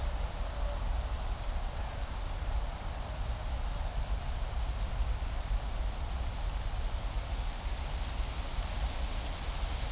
Tempelhofer Feld, Berlin, Deutschland - wind in poplar trees
place revisited
(Sony PCM D50, DPA4060)
Berlin, Germany, 25 October 2014